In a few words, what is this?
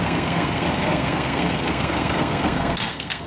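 diesel locomotive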